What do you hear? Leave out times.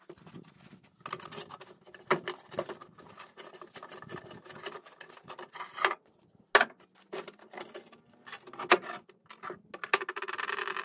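Clicks and knocks of a metal sand-casting flask being handled on a workbench.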